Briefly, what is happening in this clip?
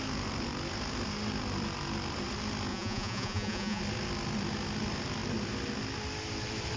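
Reciprocating saw running steadily with a high motor whine, cutting apart an air conditioner's copper-and-aluminium coil.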